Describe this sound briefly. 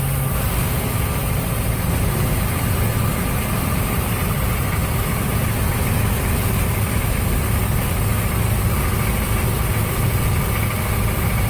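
Hummer M998's diesel V8 idling.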